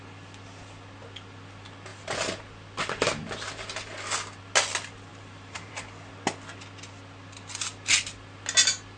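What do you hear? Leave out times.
Hard 3D-printed plastic parts and metal hand tools clicking, knocking and scraping on a workbench as they are handled, in irregular clusters over a steady low hum.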